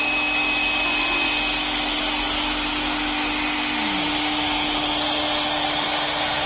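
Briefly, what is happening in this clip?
CNC router carving wood, its spindle motor and dust extraction running with a steady loud whir.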